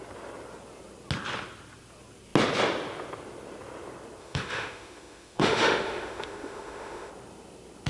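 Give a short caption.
A 16-shot consumer fireworks cake, Magnus Fireworks' "Stoned to the Bone", firing.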